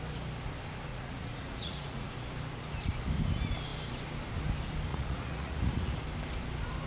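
Footsteps and camera-handling thumps from someone walking with a handheld camera, over a low rumble. A thin steady high tone runs underneath, and a few faint short chirps come near the start and about four seconds in.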